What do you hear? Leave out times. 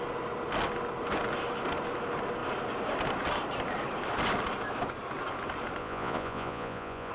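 Loud, steady vehicle running and road noise picked up by a dashcam in a moving vehicle.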